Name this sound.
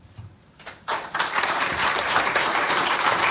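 applause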